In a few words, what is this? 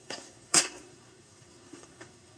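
dishes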